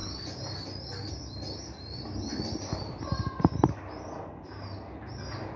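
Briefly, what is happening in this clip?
Pigeon squabs begging as a parent feeds them.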